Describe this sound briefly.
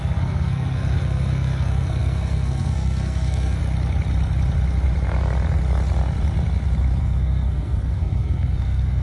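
Small propeller airplanes' piston engines.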